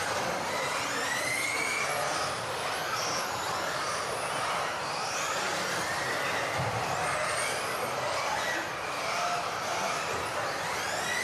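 Several radio-controlled off-road buggies of the modified (brushless electric) class racing together, their motors and drivetrains whining in many overlapping rising and falling pitches as they speed up and slow down, over a steady hiss.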